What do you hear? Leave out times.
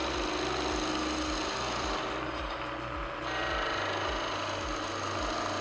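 Skew chisel taking a planing cut on a spinning wood blank on a lathe: a steady cutting noise over the lathe's running hum, peeling off long ribbon shavings.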